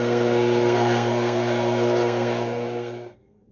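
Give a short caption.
Bench grinder running with a steady motor hum and the hiss of a small workpiece held against its wheel.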